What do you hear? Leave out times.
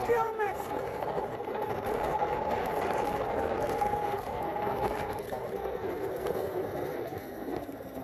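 Overvolted Razor E300 electric scooter running at speed: a steady high motor whine over tyre and wind noise.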